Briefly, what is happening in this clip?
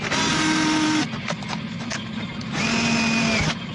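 Cordless DeWalt drill boring into a flat metal bar, running in three short bursts with a few sharp clicks between them.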